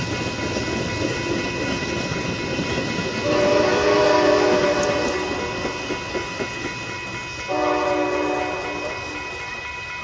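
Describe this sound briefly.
Locomotive horn sounding the grade-crossing pattern.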